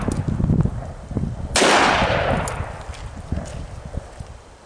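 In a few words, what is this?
revolver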